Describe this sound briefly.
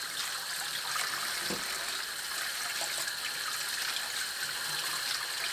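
Kitchen tap running steadily into a stainless steel sink, the stream splashing over pieces of mackerel being rinsed by hand.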